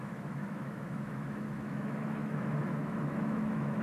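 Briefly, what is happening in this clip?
A loaded logging truck's engine runs as the truck comes nearer, growing steadily louder.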